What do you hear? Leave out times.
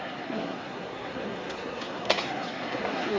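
Outdoor street ambience.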